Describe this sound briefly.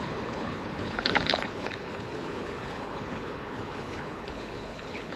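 Steady rushing noise from riding a bicycle on a wet street: wind on the microphone and tyre hiss, with scattered clicks and rattles.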